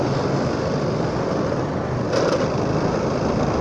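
A motorcycle running at road speed in traffic, its steady engine note mixed with wind and road noise, with a brief louder swell a little past halfway.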